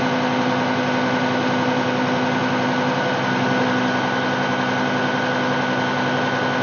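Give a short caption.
Engine idling steadily, a constant unchanging drone with a steady hum.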